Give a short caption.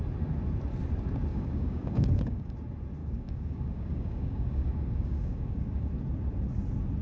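Steady engine and tyre rumble heard inside the cab of a moving vehicle.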